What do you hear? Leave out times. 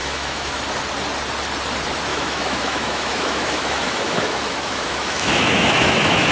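Steady rush of a river waterfall pouring in muddy flood over rock cascades.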